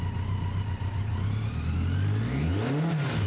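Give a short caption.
BMW K100 1000cc inline-four motorcycle engine running with four new spark plugs fitted in place of fouled ones. It idles steadily.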